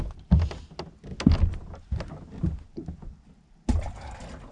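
Knocks and thumps of handling on a fiberglass bass boat deck while a caught crappie is dealt with, with a heavier bump about four seconds in followed by a short rush of noise.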